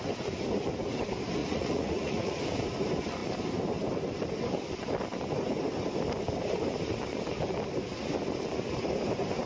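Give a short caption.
Fishing boat's engine running steadily at an even level.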